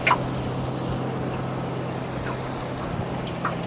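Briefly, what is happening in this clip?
Insects trilling from the marsh, a fast, even, high pulsing chirr, over a steady low hum. A few short high chirps break in.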